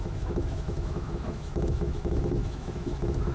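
Marker pen writing on a whiteboard: faint squeaks and small taps of the pen strokes over a low, steady room hum.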